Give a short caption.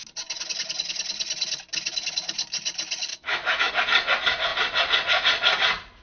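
A string of metalworking sounds on steel farrier's nippers: a few sharp hammer taps on the anvil, short crackling bursts of a flux-core welder at the jaw, and fast rhythmic rasping strokes.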